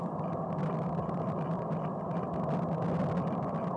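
Steady, muffled rumble of a bicycle being ridden in heavy rain: wind and wet-tyre noise on the camera's microphone, with a low, even hum.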